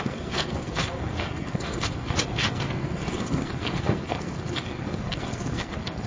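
Pencil drawing on paper: faint, irregular short scratches and ticks of the lead on the sheet, over a low room hum.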